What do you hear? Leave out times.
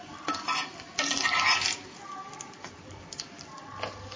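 Steel ladle scraping and tapping in a pan of hot ghee tempering (tadka with curry leaves and mustard seeds) as it is spooned out in several short scrapes, with light sizzling of the hot oil.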